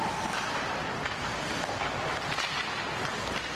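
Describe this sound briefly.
Ice hockey game sound: a steady wash of rink noise peppered with many quick clacks and clatters of sticks, skates and puck, with voices in the background.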